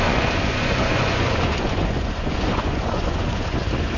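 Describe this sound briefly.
Motorcycle engine running while riding on a gravel road.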